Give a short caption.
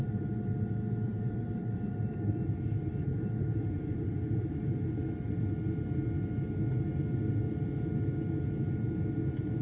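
Steady cabin noise of a Boeing 777 in flight: a constant low roar of the jet engines and airflow, with a few thin steady whining tones above it.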